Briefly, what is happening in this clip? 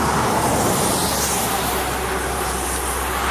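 Road traffic going by.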